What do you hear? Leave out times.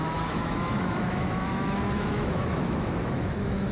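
TM K9C 125cc two-stroke shifter kart engine running hard at race pace, its revs climbing and falling again and again through the corners.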